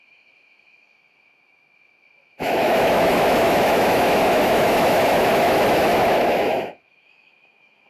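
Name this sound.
balloon burner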